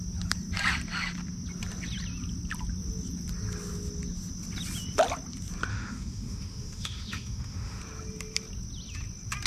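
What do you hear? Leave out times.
Open-air riverside ambience: a steady low rumble like wind on the microphone, a constant high hiss, and many short scattered bird-like chirps.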